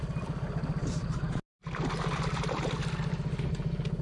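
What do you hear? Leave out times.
Boat's outboard motor running steadily with an even low hum.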